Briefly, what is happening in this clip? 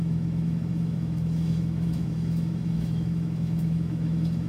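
A steady, low mechanical hum, like a motor or fan running in the kitchen.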